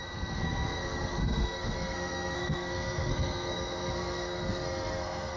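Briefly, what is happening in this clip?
Hydraulic lift of a Razorback pickup bed running with a steady hum as the cargo floor lowers.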